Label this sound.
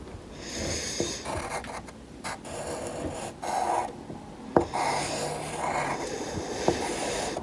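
pencil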